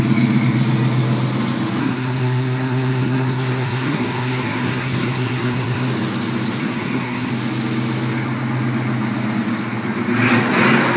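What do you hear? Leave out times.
Chevrolet Camaro SS 350 small-block V8 idling with a steady low rumble.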